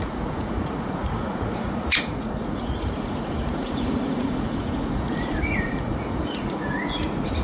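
Great spotted woodpecker at a peanut feeder gives a single loud, sharp 'kik' call about one and a half seconds in. Faint small-bird chirps follow near the end.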